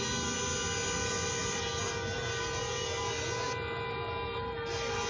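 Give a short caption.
A vehicle horn held down continuously, a steady chord of two close notes that does not let up, over low traffic rumble.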